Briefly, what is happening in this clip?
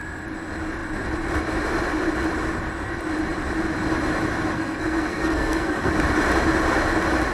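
Motorcycle riding noise from a helmet camera: wind rushing past in gusts over a steady engine hum.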